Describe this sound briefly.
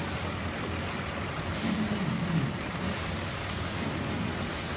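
Production-line machinery running, a steady, unbroken mechanical noise.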